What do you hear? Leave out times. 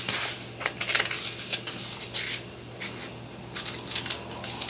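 Scissors snipping around a printed design on a sheet of heat transfer paper, many short irregular cuts with the paper rustling as it is turned. A steady low hum runs underneath.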